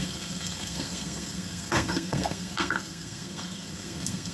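Onions and green chillies frying in oil in a steel kadai, a quiet steady sizzle. Near the middle come two sharp metal clinks of a ladle or utensil against the cookware, about a second apart.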